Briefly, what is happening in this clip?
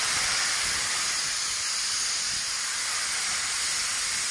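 LNER A4 Pacific steam locomotive blowing steam from its cylinder drain cocks as it pulls away.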